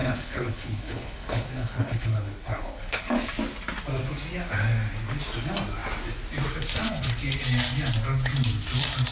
"It’s five o’clock on Wednesday with bells and post-carding in the time of COVID19" Soundwalk
Chapter CXIX of Ascolto il tuo cuore, città. I listen to your heart, city
Wednesday, July 22th 2020. San Salvario district Turin, walking to Corso Vittorio Emanuele II and back, four months and twelve days after the first soundwalk during the night of closure by the law of all the public places due to the epidemic of COVID19.
Start at 4:52 p.m. end at 5 :19 p.m. duration of recording 29’13”
As binaural recording is suggested headphones listening.
The entire path is associated with a synchronized GPS track recorded in the (kmz, kml, gpx) files downloadable here:
Go to similar Chapters n. 35, 45, 90, 118
Piemonte, Italia, 22 July 2020